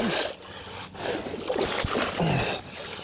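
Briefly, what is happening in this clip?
A hooked bass thrashing and splashing at the surface while the angler lets out short grunts, with a few sharp knocks from handling the rod and dock.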